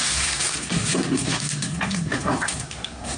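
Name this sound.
packaging rustle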